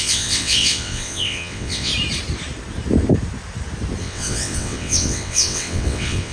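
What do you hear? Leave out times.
Outdoor ambience of small birds chirping in many short calls over a low rumble.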